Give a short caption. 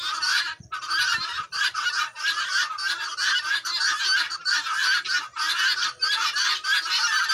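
A flock of helmeted guineafowl calling continuously, a dense chatter of rapid repeated notes from many birds at once.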